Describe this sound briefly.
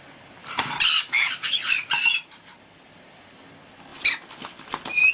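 Baby white-bellied caiques being spoon-fed from a steel cup.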